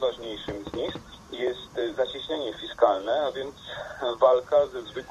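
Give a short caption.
Continuous speech from a television set's speaker, with a thin, radio-like quality and a steady high-pitched whine underneath.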